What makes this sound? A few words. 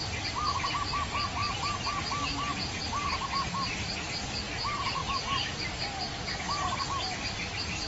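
birds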